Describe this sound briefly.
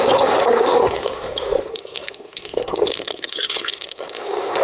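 Thin plastic bottles crackling and crunching as they are cut apart and handled, in a run of quick clicks and crinkles.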